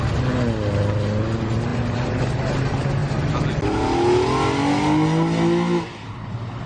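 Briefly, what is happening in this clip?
Modified cars accelerating hard past one after another, their engines revving in rising and falling pitch.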